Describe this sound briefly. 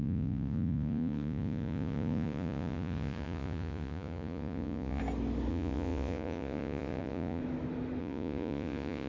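Road traffic going by: vehicle engines running past one after another.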